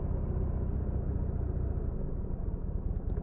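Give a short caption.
Buell XB12X Ulysses motorcycle's air-cooled V-twin running on the road as the rider rides along.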